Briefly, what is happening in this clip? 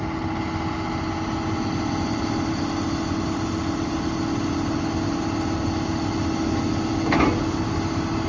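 The six-cylinder turbo diesel of a Komatsu PC400LC-7 tracked excavator running steadily.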